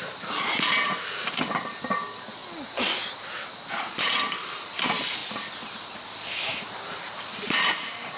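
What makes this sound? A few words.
barbell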